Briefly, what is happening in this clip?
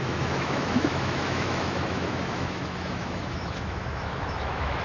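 Low, steady outdoor ambience: an even rushing hiss like wind over open ground, with a faint low hum underneath and no distinct events.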